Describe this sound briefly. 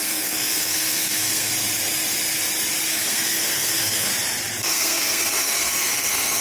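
Angle grinder grinding the teeth of a repaired steel pinion gear to shape, a steady high hiss over the motor's whine.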